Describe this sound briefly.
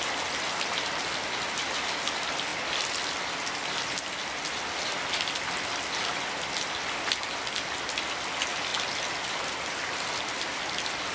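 Heavy rain falling steadily, with many separate drop impacts heard through the downpour.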